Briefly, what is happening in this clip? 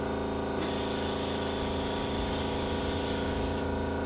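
Cabin sound inside a Keihan 3000 series electric train: a steady hum of many unchanging tones from the car's electrical equipment over a low rumble.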